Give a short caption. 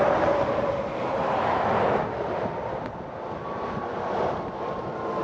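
Highway traffic passing by, vehicles swelling and fading past one after another, with wind buffeting the microphone.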